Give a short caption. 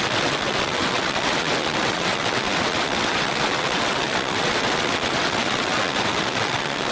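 Whitewater rapids of the Rideau River at Hogs Back Falls rushing over rocks: a steady, unbroken roar of fast-flowing water with no change in level.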